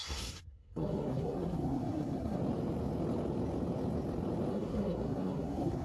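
Gas forge burner running with a steady rushing noise, starting about half a second in.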